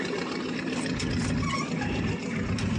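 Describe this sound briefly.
1959 Buick Electra's 401 Nailhead V8 idling steadily, with a few sharp clicks over it.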